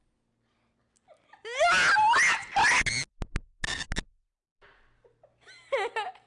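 A girl screams excitedly for about a second and a half, then laughs in short broken bursts, around the popping of a balloon blown up by baking soda and vinegar.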